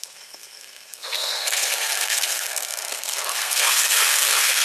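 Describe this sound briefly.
Chili-garlic sauce frying in hot oil in a wok, a steady sizzle while a metal ladle stirs it.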